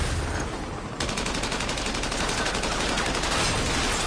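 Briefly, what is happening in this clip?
Action-film sound mix of sustained rapid automatic gunfire.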